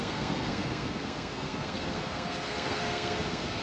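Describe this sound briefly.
Honda CB400X motorcycle running at a steady cruise under a constant rush of wind and road noise, its engine tone drifting only slightly in pitch.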